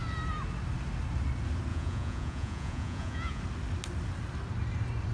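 A single sharp click about three and a half seconds in, a putter striking a golf ball on a miniature golf tee, over a steady low outdoor rumble with faint distant voices.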